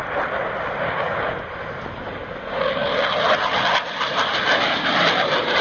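Fighter jet's engines in flight: a steady, loud rushing noise that grows louder about two and a half seconds in and takes on a crackling edge.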